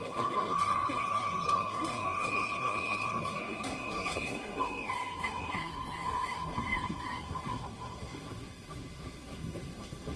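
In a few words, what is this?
steam train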